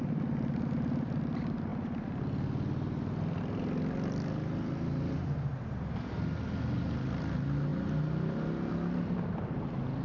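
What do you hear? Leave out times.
Road traffic: cars and trucks accelerating away one after another, their engine notes rising in pitch as they pass.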